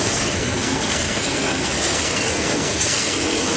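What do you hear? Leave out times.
Double-stack intermodal well cars of a freight train rolling past at about 60 mph: a steady rumble and rush of steel wheels on rail with a clickety-clack rhythm that does not let up.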